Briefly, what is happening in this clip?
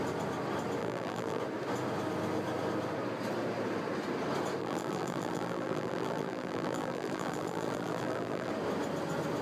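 A tank on the move, its engine and tracks running loud and steady.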